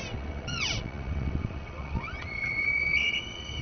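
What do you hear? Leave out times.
Elk calling: two short squealing calls that fall steeply in pitch.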